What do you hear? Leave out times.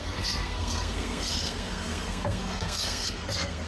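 Putty knife scraping wood filler paste into the gaps along a plywood shelf, in a series of short scrapes, over a steady low hum.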